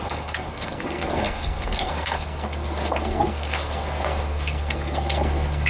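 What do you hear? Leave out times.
Pig sounds from a farrowing sow and her newborn piglet: soft grunts among scattered clicks and rustles in the straw, over a steady low hum.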